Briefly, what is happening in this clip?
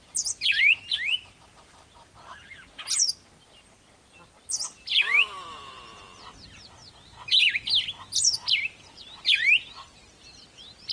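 Birds chirping.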